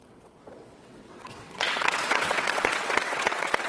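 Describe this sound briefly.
Audience applauding: after a quiet pause and a few scattered first claps.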